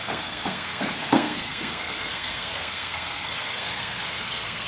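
Steady hiss of air from a telescopic mast being raised pneumatically, with a few light knocks, the loudest about one and a half seconds in.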